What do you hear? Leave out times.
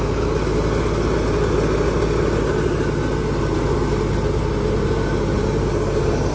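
Tractor engine running steadily, driving a wheat thresher; a continuous even machine drone.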